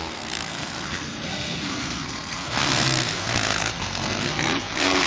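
Several 450-class four-stroke motocross bikes racing, their engines revving up and down in wavering pitch. The engines get louder about halfway through.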